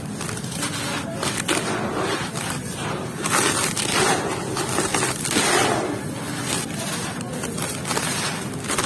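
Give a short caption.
Dry sand-and-cement clumps crushed and crumbled by hand, with gritty crackling crunches and loose grains pouring and sifting through fingers.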